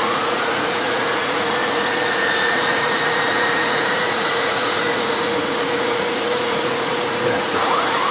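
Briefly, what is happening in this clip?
Hoover WindTunnel 2 upright vacuum running steadily at full suction through its stretch hose, with the hand turbo tool being worked over a fabric cushion. A thin whine rises and falls in pitch several times as the tool's turbine spins up and slows; it fails to keep spinning on the upholstery and just stops.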